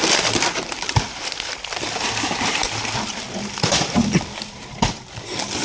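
Dry palm fronds, leaf litter and fibrous rotten palm wood rustling and crackling as hands pull the split trunk apart, with several sharp cracks along the way.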